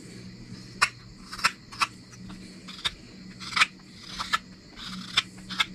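Carving knife slicing shavings from a cherry-wood spoon blank: about ten short, sharp, irregular cuts, over a faint steady low hum.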